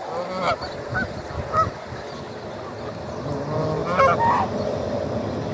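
Canada geese honking: a few short calls around a half and one and a half seconds in, then a louder cluster of calls about four seconds in.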